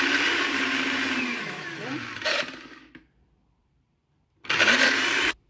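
Countertop blender grinding cilantro, parsley and garlic: the motor runs steadily for about two seconds, then winds down with falling pitch and stops. A second short pulse starts near the end, rising in pitch as the motor spins up.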